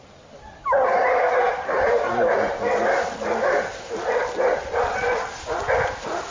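A pack of hare hounds giving tongue together, many voices baying over one another. The cry breaks out suddenly a little over half a second in and carries on: the hounds have found the hare's scent.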